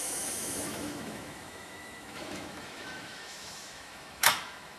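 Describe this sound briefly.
A Seibu 2000-series train's air-operated doors closing.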